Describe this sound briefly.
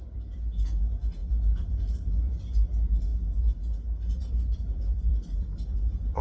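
Soft puffing on a Kaywoodie briar pipe, with faint light clicks of the lips on the stem over an uneven low rumble.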